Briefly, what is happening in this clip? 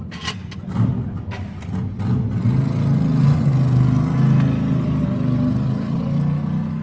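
Air-cooled four-cylinder Kawasaki classic racing superbike being started.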